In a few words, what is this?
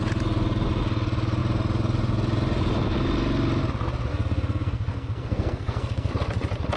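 motorcycle engine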